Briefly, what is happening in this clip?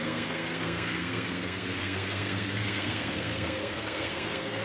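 Several racing trucks' turbodiesel engines running together as the trucks take a corner. Their overlapping engine notes drift slowly up and down as the drivers come on and off the throttle.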